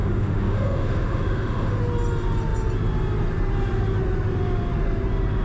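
2003 Pierce Dash fire truck running on a response: its siren rises quickly about half a second in, then slowly falls in pitch, over the steady drone of the engine and road noise inside the cab.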